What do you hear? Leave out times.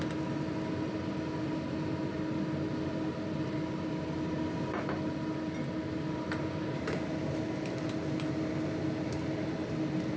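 Steady hum of a kitchen appliance's fan, holding a few level tones.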